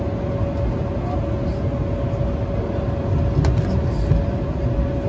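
Jet airliner cabin noise inside an Embraer E190: a steady rumble with a constant engine whine from its GE CF34 turbofans. There is a brief click about three and a half seconds in.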